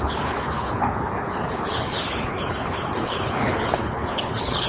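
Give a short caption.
Small birds chirping in many short, high, repeated calls, faint, over a steady low rumble.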